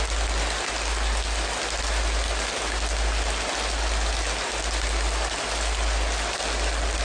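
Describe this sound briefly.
Meditation background soundscape.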